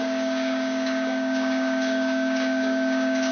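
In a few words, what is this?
tones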